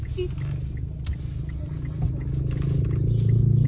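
Engine drone of a Mitsubishi Xpander's 1.5-litre four-cylinder heard inside the cabin as the car moves under throttle. It is a steady low hum that grows louder over the last two seconds.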